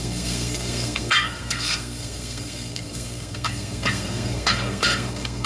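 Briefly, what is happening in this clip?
Cabbage frying in a steel discada, a plow-disc wok, over a charcoal fire: a steady sizzle, with a long-handled metal utensil repeatedly scraping and stirring across the steel.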